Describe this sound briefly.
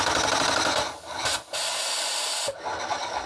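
Compressed air hissing through a 3D-printed opposed piston engine, with a few single clicks.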